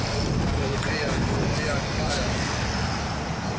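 Indistinct talking over a steady low rumble.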